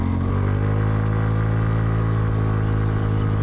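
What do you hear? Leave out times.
Kymco People scooter's engine running while riding, its pitch stepping up and down several times as the throttle is opened and eased, with wind and road noise rushing past.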